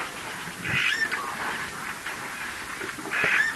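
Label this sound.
bird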